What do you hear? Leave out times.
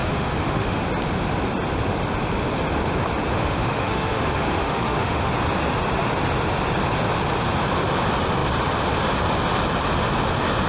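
Steady loud rush of large ocean waves breaking and whitewater churning, an even roar with no single crash standing out.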